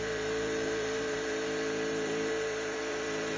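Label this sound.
motor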